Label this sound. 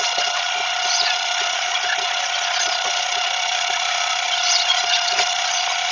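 kitchen knife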